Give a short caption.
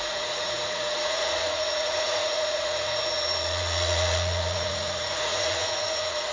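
A steady whine holding one pitch, wavering slightly now and then, over a constant hiss.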